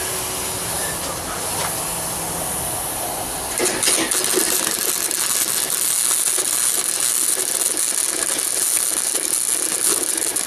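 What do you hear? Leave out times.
Electric arc welder running a bead on steel angle iron.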